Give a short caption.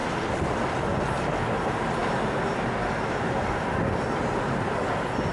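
Soo Line 4-6-2 steam locomotive No. 2719 pulling its passenger train, heard from an open coach window a few cars back: the steady rumble of the train running, with a few irregular low thumps.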